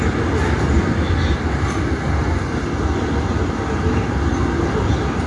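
Steady low rumble of airport apron noise, with a single sharp click about five seconds in.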